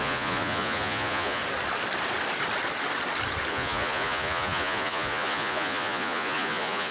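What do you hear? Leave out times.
Floodwater rushing across a street: a steady, even rush of running water.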